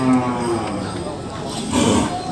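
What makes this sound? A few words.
cow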